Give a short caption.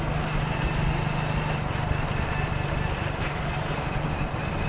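Motorcycle engine running steadily as the bike is ridden, with an even rushing noise over it.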